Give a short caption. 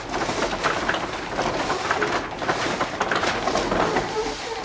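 A hand-worked paper-bag-making machine clattering and clicking as its mechanism is run.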